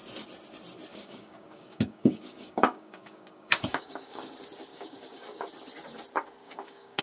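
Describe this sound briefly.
Rolling pin and hands working thin dough on a tabletop.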